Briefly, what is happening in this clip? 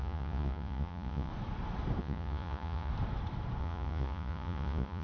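Wind buffeting and road rumble on a bike-mounted camera microphone while riding a road bike at speed, heavy and low.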